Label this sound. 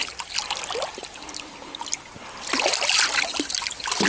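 fish splashing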